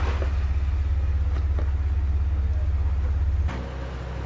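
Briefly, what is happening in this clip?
Off-road 4x4 engines running under load as the vehicles crawl up a rock ledge over a steady low rumble.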